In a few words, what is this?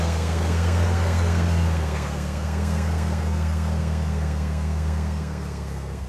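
engine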